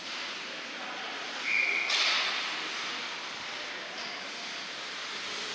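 Ice hockey game sounds in an indoor rink: skates scraping the ice, with spectators' voices in the background. Just before two seconds in there is a brief steady high tone, then a loud hissing scrape.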